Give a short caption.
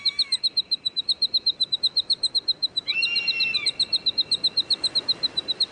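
Eagle giving about eight separate whistled calls, each sliding sharply downward in pitch. Under them runs a fast, even, high-pitched pulsing trill.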